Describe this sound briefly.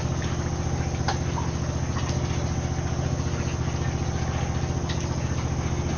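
An engine running at a steady idle: an even low hum with a constant thin high whine above it, and a few sharp ticks scattered through.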